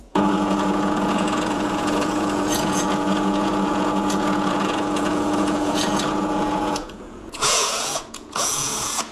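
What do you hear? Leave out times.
Power drills boring holes in aluminium. A cordless drill runs briefly.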